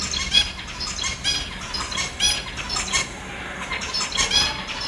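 Several finches calling: many short, chirpy call notes, often overlapping, come in quick clusters. There is a split-second dropout at the very start.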